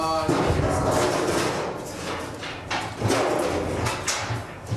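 Panels of a steel Puxin biogas digester mold being handled and fitted together: a string of knocks and thuds, irregularly spaced, with voices between them.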